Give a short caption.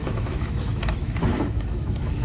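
Clicks and light crackles of plastic toy-car blister packs being handled and pulled off metal peg hooks, over a steady low hum.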